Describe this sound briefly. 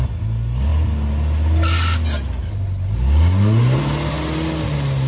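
Lifted Jeep's engine revving hard under load as it crawls over boulders.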